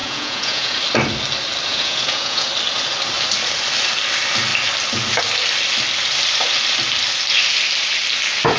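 Mushrooms and Thai green curry paste sizzling steadily in a hot stainless steel frying pan, as raw haddock pieces are scraped into it off a wooden chopping board. A few sharp knocks of the spatula on the board and pan break the sizzle, the loudest near the end.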